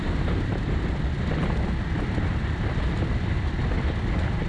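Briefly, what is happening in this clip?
Bristol 250 Classic motorcycle riding at road speed: steady wind rush over the handlebar-mounted camera's microphone, mixed with the bike's engine and road noise.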